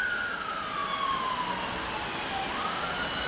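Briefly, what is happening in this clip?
A slow-moving train of coupled locomotives, led by a ČD class 380 electric, rolling past with a steady rumble.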